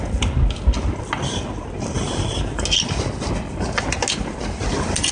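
Handling of a 35 mm film cartridge being loaded into a Canon EOS-1 film SLR: a few light, separate clicks and soft scrapes as the cartridge is seated and the film leader is drawn across the open back.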